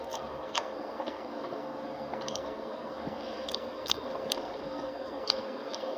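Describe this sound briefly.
A person eating rice and curry by hand: chewing with many scattered sharp, wet clicks, over a steady hum.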